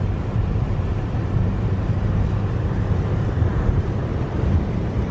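Steady low rumble of a car driving on a rain-soaked road, heard from inside the cabin.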